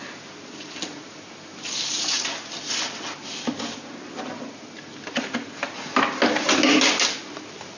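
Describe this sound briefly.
Handling noise from pattern drafting: a paper sheet shifting and rustling on a wooden table and a steel ruler being moved, in a few short bursts.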